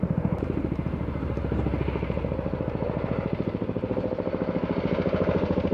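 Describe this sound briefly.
CH-47 Chinook tandem-rotor helicopter approaching, passing low close by and flying away.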